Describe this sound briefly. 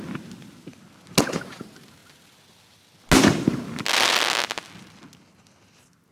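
6-inch canister firework shells fired one after another from fiberglass mortar tubes.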